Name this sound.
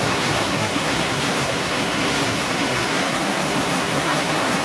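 stream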